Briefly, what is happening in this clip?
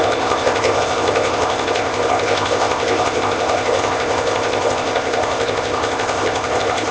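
Cine film projector running: a steady, unchanging mechanical whirr and clatter of the film transport mechanism.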